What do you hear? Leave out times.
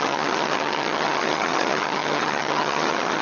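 Steady rushing of river water, an even hiss of moving current.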